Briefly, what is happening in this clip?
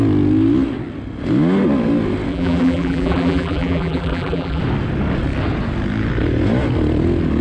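Motocross bike engine heard from its onboard camera, revving up and down through the gears as it is ridden round a dirt track.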